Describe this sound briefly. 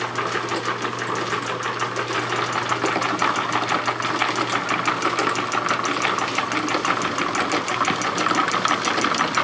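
Homemade fabric dye machine running: a small electric motor turns wooden pulleys by belt and drives meshing plywood gears, giving a steady, rapid clatter over a low hum.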